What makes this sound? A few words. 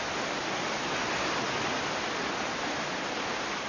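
ocean surf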